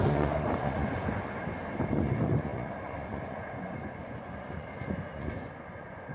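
Rajdhani Express passing at speed and running away, the rumble of its wheels on the rails steadily fading as the tail of the train recedes.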